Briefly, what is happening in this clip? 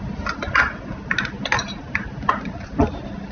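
Measuring scoop dipping into a jar of granulated sugar and being levelled: irregular light clicks and scrapes of the scoop against the jar.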